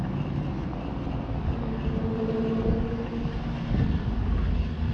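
Motorcycle engine running with a steady drone, its pitch shifting about two and four seconds in, over a low rush of wind on the microphone.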